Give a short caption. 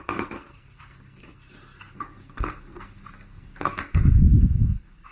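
Handling clicks and taps.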